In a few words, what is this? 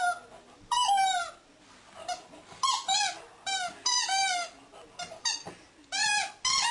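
squeaky toy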